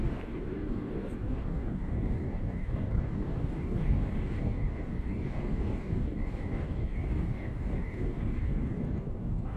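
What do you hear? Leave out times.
Airflow buffeting the microphone of a handheld camera on a tandem paraglider in flight, a steady rumbling rush with a faint steady high tone above it.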